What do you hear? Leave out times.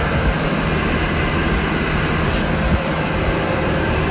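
Engines running steadily at work pitch.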